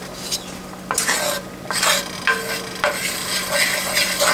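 Wooden spoon stirring melting butter and fatback drippings in a hot cast-iron skillet. The fat sizzles, and from about a second in the spoon knocks against the pan about three times.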